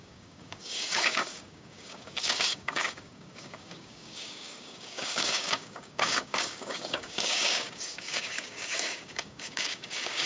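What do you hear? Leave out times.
Square of origami paper being folded and creased by hand.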